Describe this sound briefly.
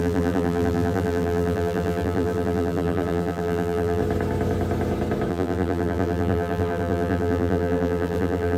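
A shrimp trawler's engine and deck machinery running steadily: a constant mechanical drone with a strong, even hum.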